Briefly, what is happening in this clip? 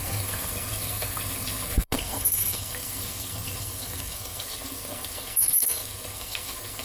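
Fresh black-eyed pea vadas deep-frying in hot oil, a faint steady sizzle.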